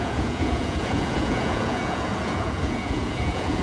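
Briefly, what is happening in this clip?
Level-crossing bell ringing in a steady, even rhythm.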